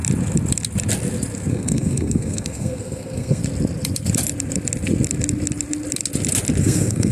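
Bicycle riding noise: a continuous low rumble with scattered rattling clicks, as the bike rolls along the street.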